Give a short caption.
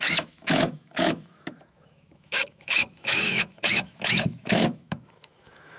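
Power drill driving screws into wooden board-and-batten siding, in a rapid series of short bursts of the motor with pauses between.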